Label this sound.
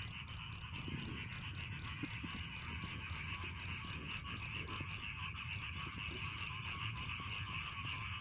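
cricket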